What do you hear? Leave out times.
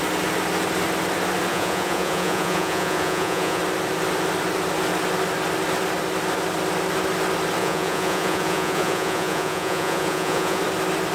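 Engine of a 2014–2019 GM full-size pickup idling steadily with the hood open, freshly started.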